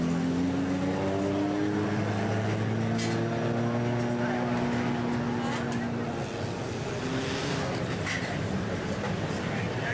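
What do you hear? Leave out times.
Race car engines running throughout.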